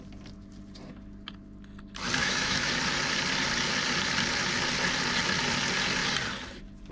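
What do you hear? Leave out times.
The electric handbrake actuator motor from a Range Rover L405 rear brake caliper, opened up and run on the bench, whirring steadily as it drives its belt and gears.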